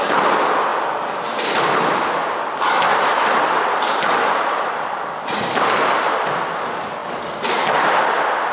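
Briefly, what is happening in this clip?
Squash rally.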